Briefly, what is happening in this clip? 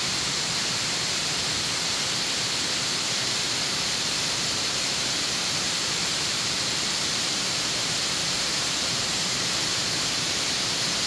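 Hail falling heavily: a loud, steady noise of countless hailstones striking the pavement and roofs.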